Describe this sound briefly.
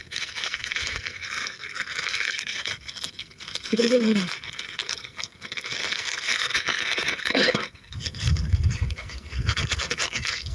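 Paper powder packets rustling and crinkling as coloured gulal powder is shaken out of them into a plastic tub, with scattered clicks of handling.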